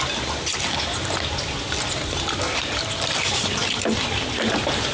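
People eating with chopsticks: scattered light clicks of chopsticks on porcelain bowls and chewing, with two louder slurps about four seconds in as soup is sipped from a bowl.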